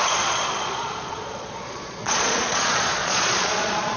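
Badminton racket striking a shuttlecock hard, four sharp hits: one at the start and three quick ones about half a second apart near the end. Each crack rings on in the echo of a large sports hall.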